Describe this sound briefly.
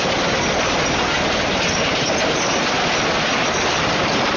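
Gipokombi RC 130 FDR mobile crusher running under load, with broken concrete blocks clattering and grinding in its vibrating feed hopper.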